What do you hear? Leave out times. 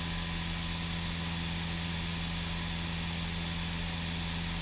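Cessna 172 SuperHawk's piston engine and propeller droning steadily in flight, holding one even pitch throughout.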